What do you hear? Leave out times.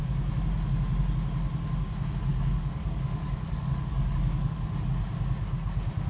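Yamaha Nouvo Elegance scooter's single-cylinder four-stroke engine idling steadily, with no revving.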